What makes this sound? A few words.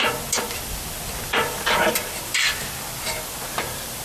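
chimney pipe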